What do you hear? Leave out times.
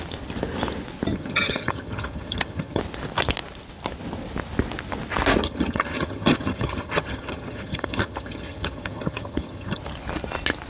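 Close-miked chewing and wet mouth sounds of someone eating white beans in tomato sauce, with irregular sharp clicks and a metal spoon scraping the plate.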